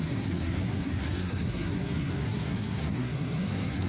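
Freight cars of a CSX manifest train rolling past at steady speed: a continuous low rumble of steel wheels on rail.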